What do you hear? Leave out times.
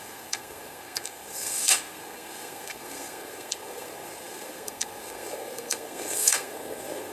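Tripod being set up by hand.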